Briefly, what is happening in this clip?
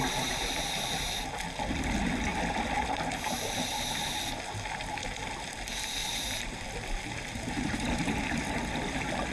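A scuba diver breathing through a regulator, heard underwater.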